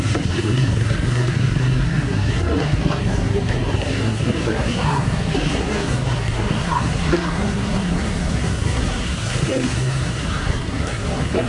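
Motor vehicle engine running close by, a loud steady low drone, with faint background voices.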